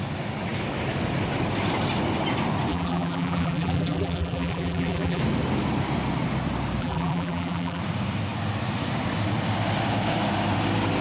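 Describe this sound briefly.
Road traffic.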